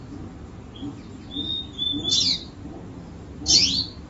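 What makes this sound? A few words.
bird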